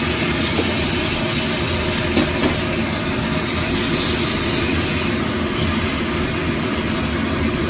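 Raw chicken pieces sizzling in hot oil and fried spices in an aluminium pot, moved about with a silicone spatula, over a steady low hum.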